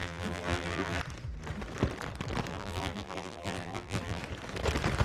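Plastic courier mailer bag crinkling and rustling as it is pulled and torn open by hand: a dense crackle of many small clicks.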